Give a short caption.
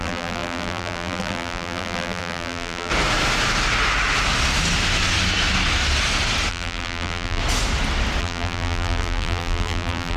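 Rainy city street traffic: steady tyre hiss of cars on wet pavement over a low engine rumble.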